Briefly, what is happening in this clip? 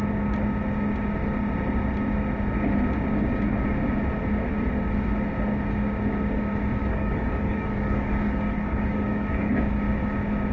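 Steady running noise of a moving train heard from inside the carriage.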